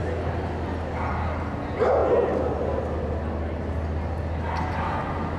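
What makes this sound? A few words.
dog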